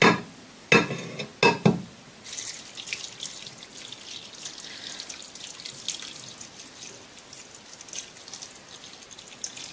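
Three sharp knocks of kitchenware, about two-thirds of a second apart, then faint scattered ticks of liquid dripping after the aspic stock has been poured.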